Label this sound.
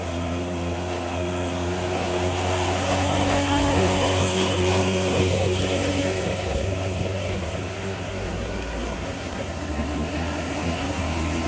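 truck engine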